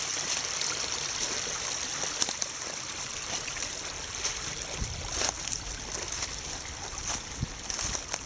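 Small snowmelt stream babbling and trickling, a steady rushing of water that grows gradually quieter, with a few faint clicks.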